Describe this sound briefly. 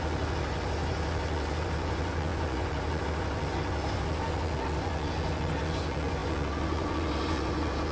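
A steady engine drone heard from inside a heavy machine's cab.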